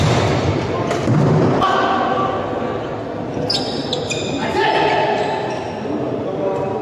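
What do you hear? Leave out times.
Doubles badminton play in a large echoing hall: sharp racket hits on the shuttlecock and footwork on the wooden court, scattered throughout, with players' shouts and voices.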